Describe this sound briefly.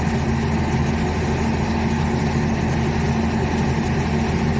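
A boat's engine idling, an unbroken steady hum that holds the same pitch throughout.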